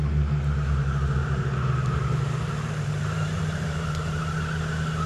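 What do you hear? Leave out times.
Four-wheel-drive vehicle driving on beach sand, heard from inside the cab: a steady engine drone.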